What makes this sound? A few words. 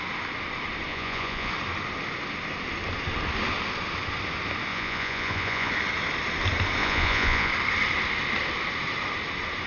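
water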